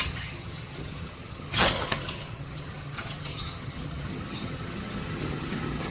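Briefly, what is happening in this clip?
A few sharp clicks and light knocks.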